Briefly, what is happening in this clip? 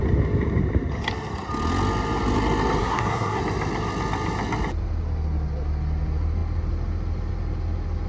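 Heavy diesel construction machinery running with a deep, steady engine rumble.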